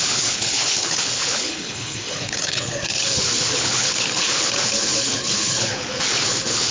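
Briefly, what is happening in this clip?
A steady hiss.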